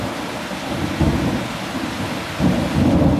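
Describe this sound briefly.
Steady rain hiss.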